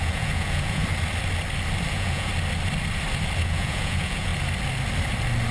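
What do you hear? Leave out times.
BMW E46 M3's 3.2-litre straight-six engine running hard at track speed, heard from inside the cabin along with road and wind noise.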